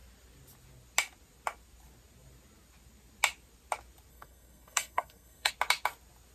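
Sharp plastic clicks, about ten at irregular intervals with a quick cluster near the end, from the power button of an ionic hair straightener brush being pressed over and over while the brush fails to switch on.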